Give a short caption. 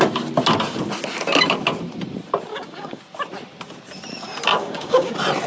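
Irregular metallic clanks and knocks from a pontoon boat's bare aluminium seat frames being pulled loose and moved about.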